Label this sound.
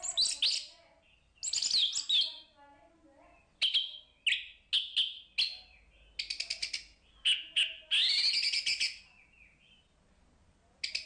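thrush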